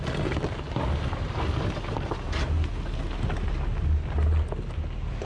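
Wind buffeting the camera's microphone: a steady low rumble with many short crackles.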